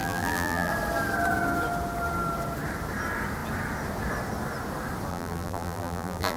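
A crow's long, drawn-out call, about two seconds long and sliding slightly down in pitch, over a steady low wind rumble; a single sharp click near the end.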